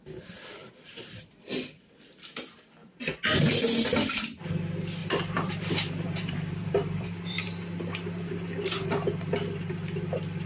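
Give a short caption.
Kitchen handling sounds: a ladle stirring and knocking in an aluminium pressure-cooker pot of stew.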